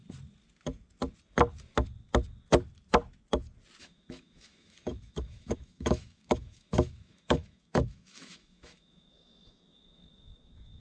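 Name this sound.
hatchet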